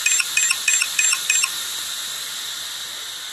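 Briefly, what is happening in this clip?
Opened, failed Maxtor Atlas 10K V 10,000 rpm SCSI hard drive spinning up with a rising whirring hiss.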